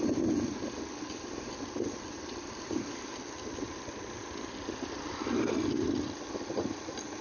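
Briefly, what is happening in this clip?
Motorcycle on the move.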